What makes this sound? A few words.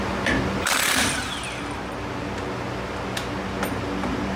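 metal clatter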